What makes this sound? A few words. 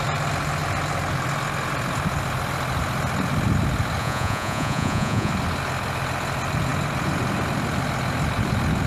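diesel truck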